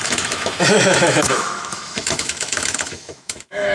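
Rapid, irregular clicking and tapping, with a short burst of voice about a second in; the clicks thin out and stop shortly before the end.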